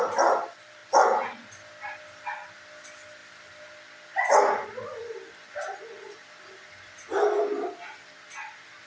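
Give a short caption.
Dogs barking in a shelter kennel: irregular loud barks, some in quick pairs, with fainter barks between them, over a steady low hum.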